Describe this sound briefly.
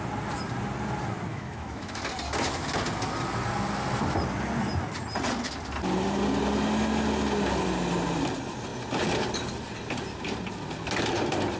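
Automated side-loader garbage trucks at work: the engine and arm hydraulics rise and fall in pitch as the arm lifts and tips wheelie bins into the hopper. Repeated sharp bangs come from the bins knocking against the truck and trash dropping in.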